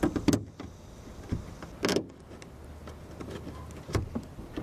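Plastic trim panel being pressed by hand onto the underside of a car's trunk lid, its push tabs snapping into place: a few scattered clicks and knocks, the loudest about halfway through.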